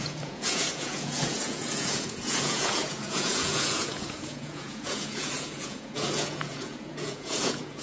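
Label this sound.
plastic bag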